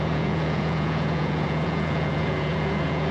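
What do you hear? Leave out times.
Kubota compact tractor's diesel engine running steadily at working speed while it drives a rotary brush-cutter mower through the PTO. The engine and blade noise hold even throughout.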